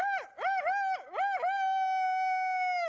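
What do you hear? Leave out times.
A voice crowing like a rooster, cock-a-doodle-doo, as a wake-up call: four short notes.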